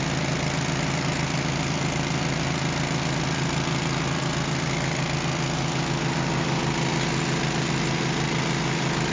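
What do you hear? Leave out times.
Small ocean gold dredge's engine running steadily at a constant speed, heard close up. It is the dredge working, driving the suction pump and the diver's air supply.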